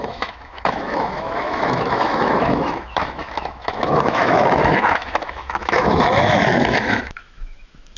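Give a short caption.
Skateboard wheels rolling over rough concrete, with grinding scrapes and sharp clacks of the board striking the concrete.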